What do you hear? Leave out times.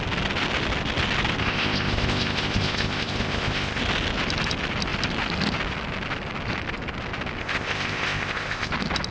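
Mountain bike tyres rolling over a loose gravel dirt track, a dense steady crackle with small rattles, under wind buffeting the microphone.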